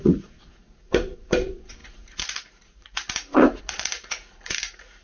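Restored ratchet wrench clicking in short bursts as its handle is swung back and forth against the pawl, with a louder knock about three and a half seconds in.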